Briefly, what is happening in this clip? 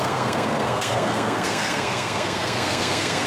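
Steady outdoor noise of traffic and wind on the microphone, with a low steady hum underneath and a few faint clicks.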